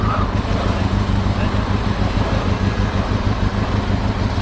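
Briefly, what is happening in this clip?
Benelli TRK 502X's parallel-twin engine idling steadily at a standstill, with two brief louder sounds.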